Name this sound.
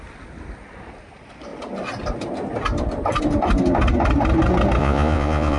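boat engine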